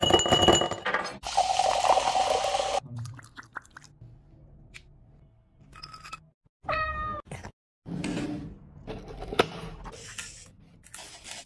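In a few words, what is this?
blender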